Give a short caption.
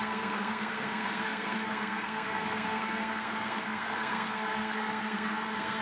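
Countertop kitchen blender running at a steady speed with a constant motor hum, churning liquid coconut-cake batter of eggs, margarine, coconut milk and sugar.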